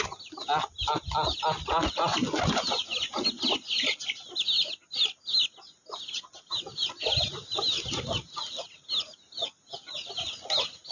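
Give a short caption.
Chickens clucking, with steady high chirping from birds all through. A few sudden wing flaps come from pigeons being handled.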